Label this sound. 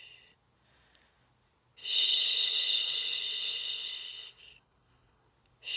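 shushing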